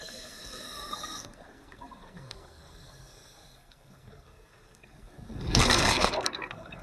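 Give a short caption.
Scuba diver breathing through an open-circuit regulator underwater.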